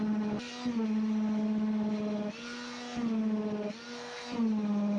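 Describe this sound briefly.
Hand-held electric sander running against body filler on a sheet-steel cabinet panel.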